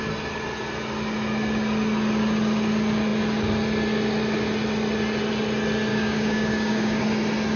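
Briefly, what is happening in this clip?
Xiaomi Mop 2 robot vacuum cleaner running as it cleans the floor: a steady motor-and-fan hum with one low held tone over an even hiss.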